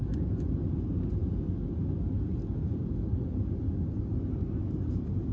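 Steady low rumble inside the cabin of a Boeing 737-800 as it rolls along the ground after landing.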